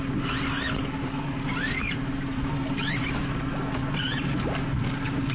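Boat engine idling with a steady low hum, with about five short rising squeaks over it.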